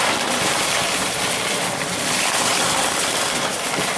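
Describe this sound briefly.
Dyson ball upright vacuum cleaner running with a steady motor hum while sucking up a pile of small hard plastic bits and glitter, with a dense crackling rattle of debris going up the machine that swells and fades as the head passes over the pile.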